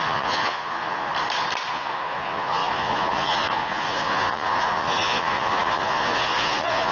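Ice hockey skates scraping and carving on rink ice, a steady hiss broken several times by short, sharp scrapes or stick clacks.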